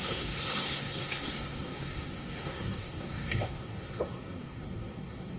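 Ambazhanga (hog plum) pickle sizzling in a pan, the sizzle dying away after a little water has been added. A wooden spatula stirs it, knocking lightly against the pan a few times.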